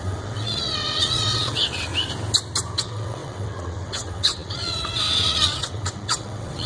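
A kitten meowing: three long, high-pitched wavering cries, with a few sharp clicks between them.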